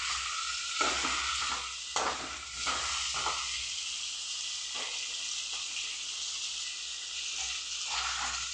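Chopped tomatoes and onions sizzling in hot oil in a kadai, with a steel ladle scraping and stirring through them several times, mostly in the first half.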